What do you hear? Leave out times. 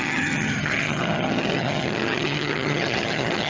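Several 230 cc motocross bikes racing on a dirt track, their engines revving up and down over and over.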